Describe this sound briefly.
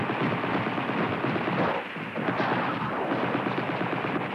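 Machine-gun fire in long, rapid bursts, broken by a few short pauses.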